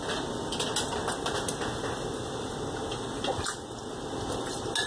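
A person chewing a mouthful of lasagna: soft wet mouth sounds with a few light clicks.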